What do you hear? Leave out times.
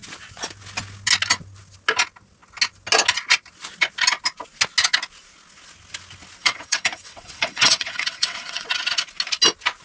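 Metal hand tools clicking and clinking against the UTV's front-end hardware, with several short runs of rapid clicking from a socket ratchet as bolts are worked.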